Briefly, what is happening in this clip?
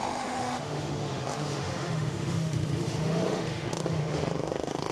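Motocross dirt bike engines revving hard, the pitch rising and falling as the riders work the throttle through the gears.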